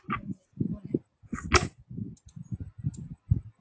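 A muffled, low voice murmuring in short broken phrases, with two brief hissy noises, one at the start and one just before the two-second mark.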